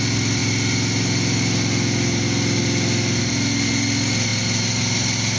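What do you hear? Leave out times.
Freshly built supercharged V8 engine, a Roots-type blower on top, idling steadily on its first run.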